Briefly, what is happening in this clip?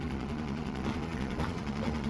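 Ashok Leyland container truck's diesel engine running as the truck drives across open ground toward the listener, a low drone that grows louder as it comes closer.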